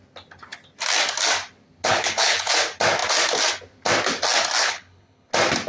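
Nerf Roblox Viper Strike spring-powered dart blaster firing six shots, about one a second. Each is a sharp pop with a short noisy tail.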